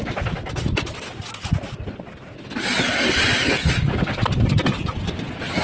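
Masonry work: a steel trowel scrapes mortar along a concrete ledge for about a second, and around it come sharp knocks as concrete blocks are set down and tapped into the mortar bed.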